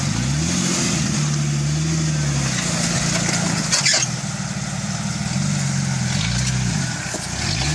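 Jeep Cherokee XJ's engine revving up and down as it crawls over boulders, its pitch rising and falling again and again. A brief sharp noise comes about three and a half seconds in.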